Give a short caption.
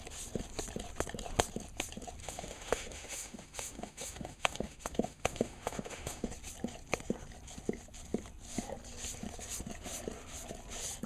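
A dog licking a Frosty frozen dessert out of a paper cup: many irregular licking clicks and smacks as tongue and muzzle work against the cup.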